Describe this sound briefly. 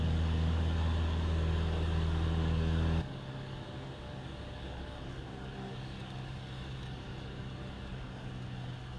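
Cessna 172M's Lycoming O-320 four-cylinder engine and propeller heard from inside the cabin.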